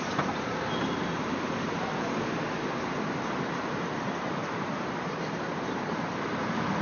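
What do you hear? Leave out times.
City street traffic noise.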